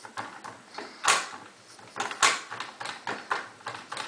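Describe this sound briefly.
Irregular metallic clicks and taps from a lock-picking and decoding tool being worked in an Auno 6+6 lever safe lock, its levers and tool moving inside the lock; a few sharp clicks stand out above the steady run of small ones.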